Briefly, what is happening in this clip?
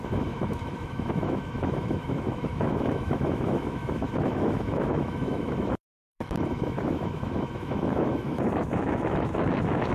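Four-engine C-17 Globemaster III jet passing overhead, a steady turbofan rush with a high whine slowly falling in pitch.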